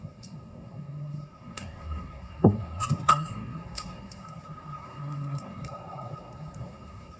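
Light, irregular clicks and taps from hands working a ribbon bow onto the handle of a woven basket, with one louder low knock about two and a half seconds in, over a faint steady hum.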